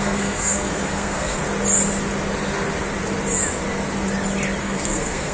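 Steady rain hiss, with a few short high chirps every second or so and a low steady hum underneath.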